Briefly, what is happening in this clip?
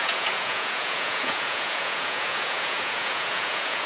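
Steady rushing of a mountain stream, with a few sharp clicks and knocks on top.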